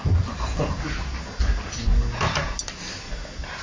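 Two dogs play-fighting on a rug: panting and scuffling, with a few soft thumps and a couple of sharp clicks around the middle.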